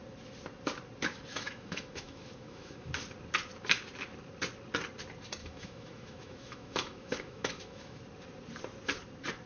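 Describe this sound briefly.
A deck of tarot cards being shuffled by hand.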